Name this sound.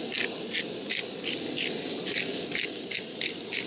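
spice grinder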